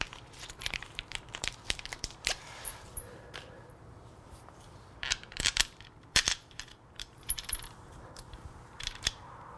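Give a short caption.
Small metal hardware clinking and tapping: bolts and washers being handled and set into the case saver plate, in a string of irregular sharp clicks with brief small metallic rings.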